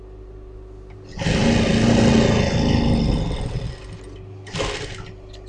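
Industrial straight-stitch sewing machine running a seam through the fabric for about two and a half seconds, starting about one and a half seconds in. A second short burst follows about four and a half seconds in, over a low steady hum.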